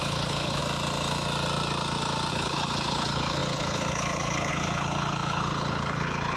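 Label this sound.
power weeder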